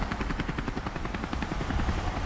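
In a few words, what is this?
helicopter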